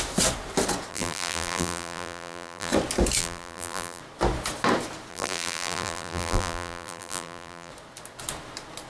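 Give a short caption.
Hands handling sealed trading-card boxes on a table: irregular knocks and taps as boxes are moved and set down, with scraping and rustling.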